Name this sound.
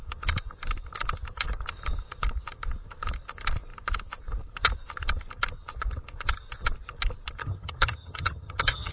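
footsteps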